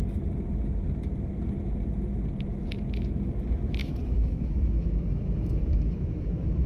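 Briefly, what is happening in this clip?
Steady low engine and road rumble of a moving vehicle, heard from on board.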